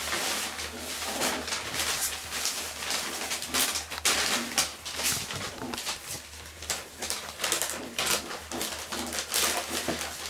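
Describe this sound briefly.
Cotton de Tulear puppies vocalising in short bouts as they wrestle in play, over repeated crackling and rustling of newspaper being pawed and tugged.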